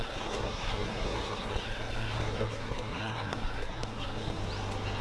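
Steady machine running with a low hum and a noisy rumble, and a few short high beeps.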